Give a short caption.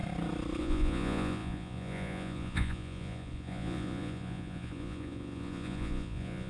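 Dirt bike engine running and changing revs while riding a rough, narrow dirt trail.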